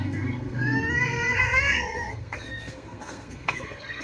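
Domestic cat meowing once, a single long, wavering call of about a second and a half, starting about a second in.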